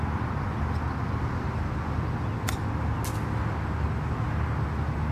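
Golf club striking the ball on a short, low pitch shot: a sharp click about two and a half seconds in, then a second click about half a second later, over a steady low rumble.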